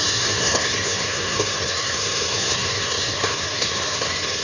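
Wet boiled urad dal and rajma sizzling in hot desi ghee in a steel pressure cooker: a steady hiss with a low hum underneath, and a few faint clicks from a steel ladle scraping the beans out of a glass bowl.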